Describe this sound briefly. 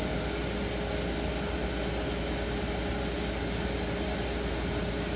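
Steady machine hum with a constant mid-pitched tone over a low rumble, unchanging throughout.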